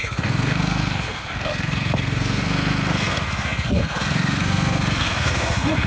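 ATV engine revving in repeated surges as the quad bike drives down into a muddy puddle, with a sharp knock about two seconds in and a louder one about four seconds in.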